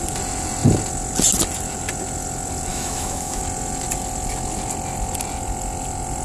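A boat's motor humming steadily, with a low thump about half a second in and a few sharp clicks just after, and one more click near the end, as a hooked fish is handled and unhooked by hand.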